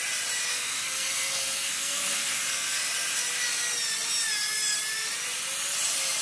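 Sandpaper rubbing on a grooved wooden dagger handle spinning on a motor, the motor's whine wavering in pitch as the paper is pressed. Near the end it cuts abruptly to a gas torch flame hissing steadily as it heats the dagger's tang.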